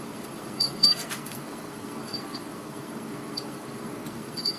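Two small moped gearbox gears clinking lightly against each other in a hand: a few faint metallic clicks, the clearest two about half a second in, over a faint steady hiss.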